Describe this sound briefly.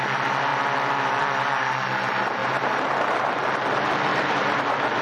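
Quadcopter's electric motors and propellers whirring steadily in flight, heard from just beneath the rotors, over a steady rushing hiss.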